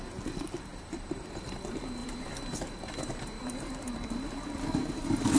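Absima CR 3.4 Sherpa RC rock crawler's electric motor and gear drivetrain whining as it crawls over rock, the pitch wavering up and down with the throttle. A sharp knock near the end as the truck bumps on the rock.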